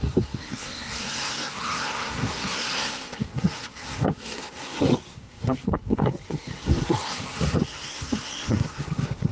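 Traxxas E-Maxx electric RC monster truck driving on grass, its motors and gears whining steadily and wavering in pitch for a couple of seconds. A run of low thumps and knocks follows.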